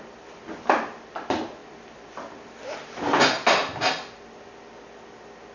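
Several short knocks and clattering handling sounds: a few single ones in the first two seconds, then a louder cluster of three around three to four seconds in.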